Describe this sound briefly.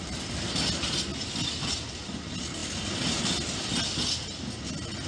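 Siemens Vectron electric locomotive's traction motors whining.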